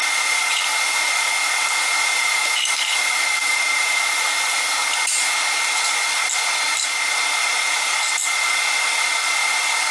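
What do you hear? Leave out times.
Belt sander running as a small titanium piece is pressed against the belt.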